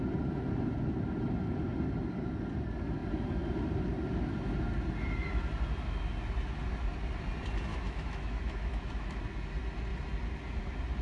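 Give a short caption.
Cabin noise of a Boeing 757-351 on its landing rollout on a snowy runway.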